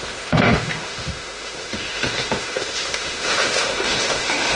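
One loud knock of a wooden cutting board about half a second in. Then chopped carrot and onion sizzle in a frying pan while a wooden spatula stirs them; the sizzle grows louder from about two seconds in.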